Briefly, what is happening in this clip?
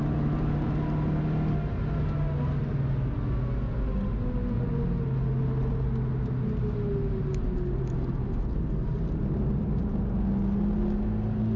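Car engine and road noise heard from onboard at speed on a race track, the engine note stepping between levels as the car slows for a corner.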